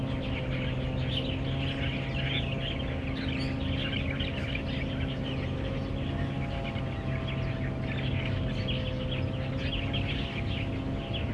Sec., Shanxi Rd., Taitung City - Birdsong
Lawn mower, The weather is very hot, Birdsong
Zoom H2n MS +XY
Taitung City, 博物館路10號, September 2014